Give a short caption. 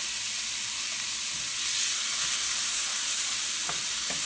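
Minced garlic sizzling in hot oil in a nonstick frying pan, a steady high hiss, with a utensil stirring and clicking against the pan now and then.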